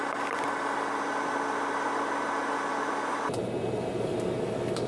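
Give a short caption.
Cuisinart air fryer toaster oven running while baking, its fan giving a steady whirring hum.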